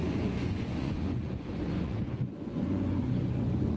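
Small diesel engine of a high-pressure washer being started and running with a low mechanical rumble. Loudness dips briefly about two and a half seconds in, then a steadier low note holds.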